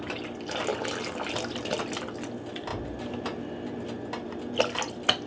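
Beef broth poured from a carton into a pot of broth and vegetables: a steady splashing trickle of liquid into liquid that stops about two and a half seconds in. Two light knocks follow near the end.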